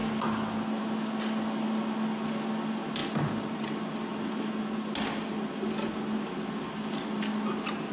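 A steady electrical hum, with a few sharp metal knocks about half a second in, in the middle and a little later, as the sheet-steel muffler halves are handled and set together.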